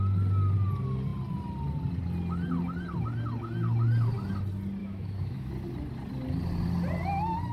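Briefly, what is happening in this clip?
Parade fire apparatus sirens.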